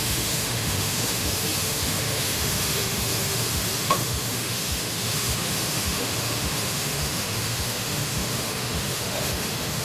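Biryani masala of fried onions, tomatoes and spices sizzling steadily in hot oil in a pot while it is stirred with a wooden spoon, with one light knock about three and a half seconds in.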